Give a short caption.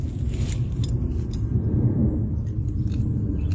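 Steady low rumble on the microphone, with scattered sharp clicks and a faint steady high whine.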